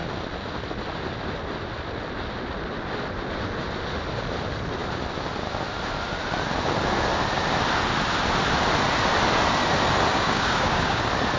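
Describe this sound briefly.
Steady rush of air over an onboard camera mounted on the wing of a radio-controlled Valenta Salto H101 glider in flight.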